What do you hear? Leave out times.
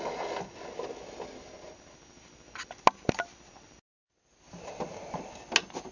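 Hand-handled plastic Littlest Pet Shop figures knocking, tapping and scraping on a plastic dollhouse floor.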